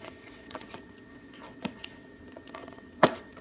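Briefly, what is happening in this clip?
A small cardboard retail box being handled and turned over in the hands.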